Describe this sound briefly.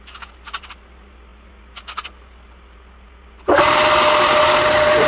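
Old metal lathe: a few light clicks of handling.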